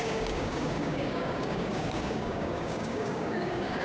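A few sharp snaps and soft thuds from taekwondo uniforms and bare feet on foam mats during a poomsae form, over the steady murmur of a large sports hall.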